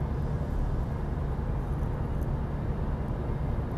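Car cruising at a steady 120 km/h on a highway, heard inside the cabin: an even rush of tyre and road noise over a constant low engine drone.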